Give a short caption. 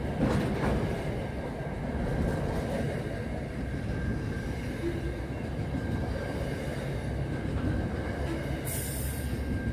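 Container freight train rolling past at speed: a continuous heavy rumble of wagons and wheels on the rails, with a thin, steady high squeal over it and a few sharp clacks now and then.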